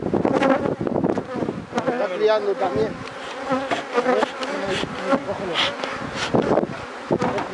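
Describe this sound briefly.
A mass of honeybees buzzing loudly and continuously around an opened hive, many wingbeat tones wavering together, with a few sharp knocks.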